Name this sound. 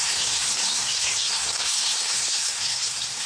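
frying food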